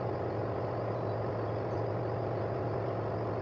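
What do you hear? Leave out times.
Steady mechanical hum of a running engine or motor.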